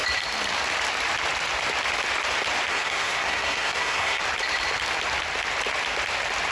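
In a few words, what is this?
crowd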